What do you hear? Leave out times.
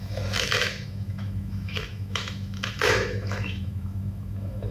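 Crunchy bites and chewing of a crisp, white-fleshed green fruit, close to the mouth.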